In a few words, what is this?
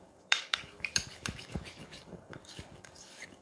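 spoon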